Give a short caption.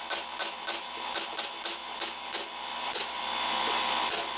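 A few wooden mallet knocks on pine pallet slats.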